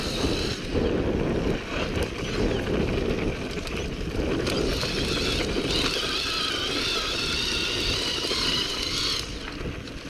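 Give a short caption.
Homemade electric bike ridden fast over a dirt motocross track: wind buffeting the mic and tyres rumbling over the dirt, with a faint high whine that rises and falls.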